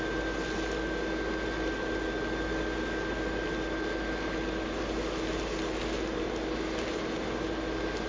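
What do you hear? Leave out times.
Small electric blower fan of an airblown inflatable running steadily as it inflates the decoration: an even hum with a constant whine.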